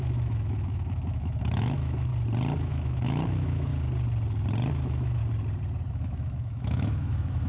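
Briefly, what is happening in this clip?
Harley-Davidson Iron 883's air-cooled V-twin running through a Vance & Hines Short Shots loud aftermarket exhaust.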